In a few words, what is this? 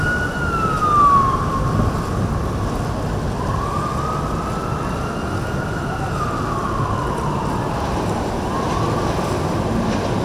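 siren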